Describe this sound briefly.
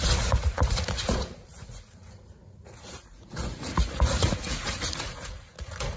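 Crinkly fabric of a cat play tunnel rustling and crackling as a Savannah kitten scrambles about in it, with patters and scratches of paws on the fabric. The noise comes in irregular bursts with short quiet gaps between.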